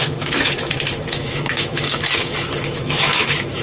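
Hands handling a foil Pokémon booster pack and its cards: an irregular run of crinkles and rustles as the wrapper is worked and the cards are pulled out.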